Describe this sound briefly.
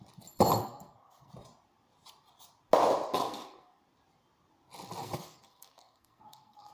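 Cardboard box and packing inserts being handled: irregular knocks, scrapes and rustles, with about five separate bumps and quiet gaps between.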